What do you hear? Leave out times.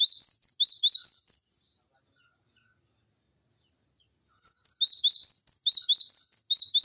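Cinereous tit (gelatik batu) singing.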